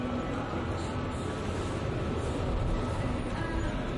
Soundwalk through the Helsinki train station. This is a recording made on an iPhone SE using the now discontinued Sennheiser Ambeo VR headset for binaural "3D" recording. Levels were normailized after.